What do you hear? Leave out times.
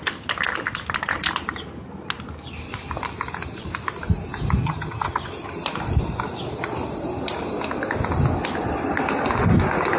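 Aerosol spray-paint can being shaken.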